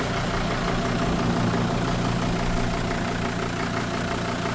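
Volvo Penta D3 marine diesel engine running steadily, heard up close with the engine compartment open. It is being checked after it would not rev past about 1440 rpm, and the owner finds nothing wrong with the engine itself.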